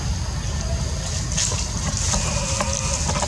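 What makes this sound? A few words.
animal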